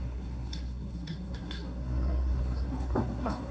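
Small plates clinking and knocking as they are lifted from and set back on a table, a few scattered light clinks with louder ones near the end, over a steady low hum.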